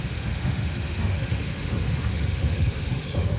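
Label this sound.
freight train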